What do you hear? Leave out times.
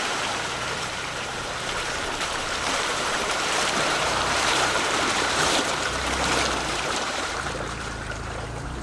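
Ford Ranger Raptor pickup's engine running at low revs as it wades through a muddy creek, with water sloshing and splashing around the wheels.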